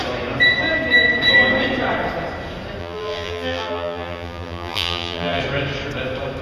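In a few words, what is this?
metal detector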